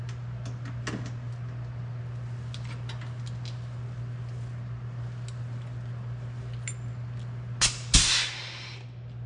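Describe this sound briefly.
Pneumatic rivet gun setting rivets in a truck cab's sheet metal.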